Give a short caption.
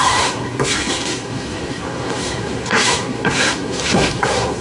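Spatula scraping and stirring flour and pan drippings in a cast-iron skillet: an irregular rasping, with a few sharp knocks of the spatula against the pan.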